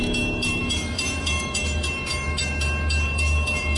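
Train passing along the platform: a low rumble with an even, rhythmic clatter of wheels over the rail joints.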